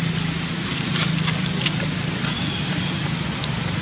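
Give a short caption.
Steady low engine-like hum, as of a motor vehicle idling, with a few light clicks and rustles of dry leaves scattered through it.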